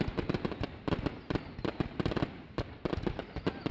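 Aerial fireworks bursting overhead in a rapid, irregular barrage of sharp bangs and crackles, many a second.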